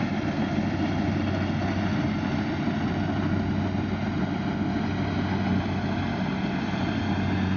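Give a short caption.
Kubota combine harvester's diesel engine running steadily under load, its low hum swelling and fading in a slow throb.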